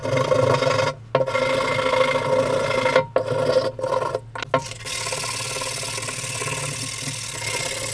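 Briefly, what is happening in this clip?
Sandpaper rubbed by hand over the rusty dished metal breast plate of an old hand drill, to take off the rust.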